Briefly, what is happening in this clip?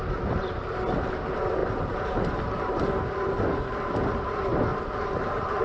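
Electric bike's 300 W motor whining under hard acceleration.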